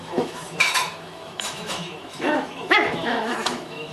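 Toy poodle puppy giving a few short, high barks and yips while playing, with rustling in between.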